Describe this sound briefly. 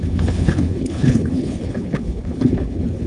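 Handling noise as a caught mackerel is picked up and worked off the hooks: scattered light taps and clicks, with a low steady rumble underneath.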